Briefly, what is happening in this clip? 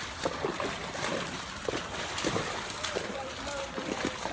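A horse's hooves splashing and sloshing in shallow creek water, with irregular splashes throughout as it paws and steps about.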